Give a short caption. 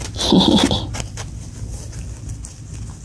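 Tissue paper crinkling and rustling faintly as a Welsh corgi puppy chews and paws at it.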